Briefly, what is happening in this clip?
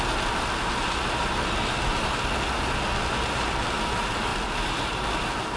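Steady road and engine noise from a car being driven, with a low rumble and no sudden events.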